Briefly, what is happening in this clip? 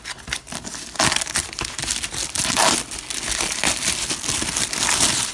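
Plastic shrink wrap being torn and crinkled off a DVD box set.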